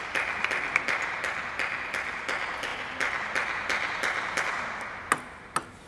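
Spectators applauding in a hall, the clapping dying away over about six seconds. Two sharp taps follow, about half a second apart, near the end.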